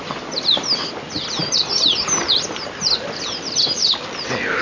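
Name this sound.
bird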